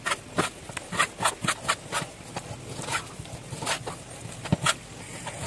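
Chef's knife cutting raw meat into chunks on a wooden cutting board: quick, irregular strokes, each a faint knock or scrape of the blade through the meat onto the board, with a pause of about a second midway.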